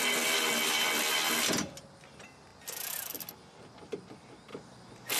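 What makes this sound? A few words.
power wrench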